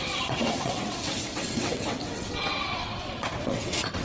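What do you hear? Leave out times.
Sharp knocks of a butcher's blade chopping goat meat on a wooden stump block.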